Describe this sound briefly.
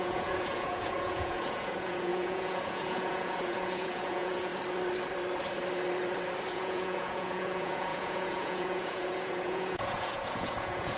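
Wood lathe running with a gouge shaving the spinning wooden blank: a rough, steady scraping hiss of the cut over the lathe's motor hum.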